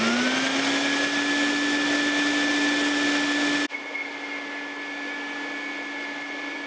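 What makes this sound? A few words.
vacuum cleaner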